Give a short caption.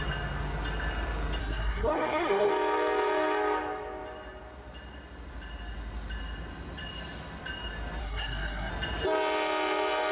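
Norfolk Southern C44-9W diesel locomotive's air horn sounding the grade-crossing signal of two long blasts, a short one and a long one, over the low rumble of the freight's diesels as it approaches.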